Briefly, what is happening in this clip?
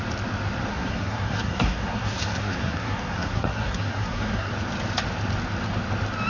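Egg sizzling steadily in a frying pan over a constant low hum.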